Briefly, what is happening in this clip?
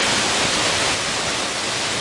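A large waterfall.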